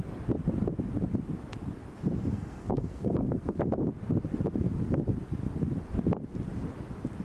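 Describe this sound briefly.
Gusty wind blowing on the microphone, rising and falling unevenly.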